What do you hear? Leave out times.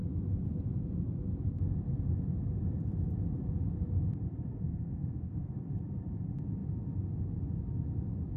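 Airliner cabin noise: the steady rush of engines and airflow heard from inside the aircraft, with a few faint steady tones.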